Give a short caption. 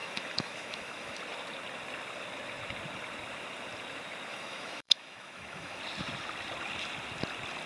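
Shallow river rapids rushing steadily, with a few faint clicks.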